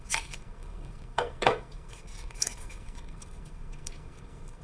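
A small paperboard box being cut and pried open by hand, giving a few sharp, crisp crackles and scrapes of cardboard at irregular intervals.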